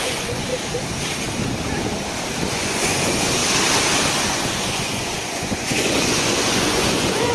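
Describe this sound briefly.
Sea surf breaking and washing up the shore, with wind rumbling on the microphone. The sound breaks off abruptly a few times where the recording is cut.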